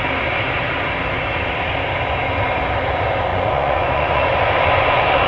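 Boeing 787-9 turbofan engines running at taxi power: a steady rushing hiss with a faint whine, growing slightly louder near the end as the airliner comes closer.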